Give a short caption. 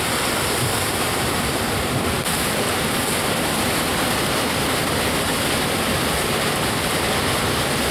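Sea surf breaking and washing over a rocky shoreline: a steady rush of white water that swells slightly now and then.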